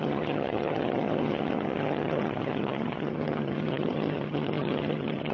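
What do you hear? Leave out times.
Toyota GT86 driving at speed, heard from a GoPro on the outside of the car.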